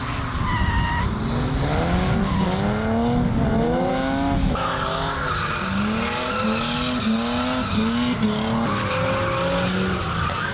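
A drift car's engine revving up and down over and over as it slides through a corner, with tyre squeal that grows louder about four and a half seconds in.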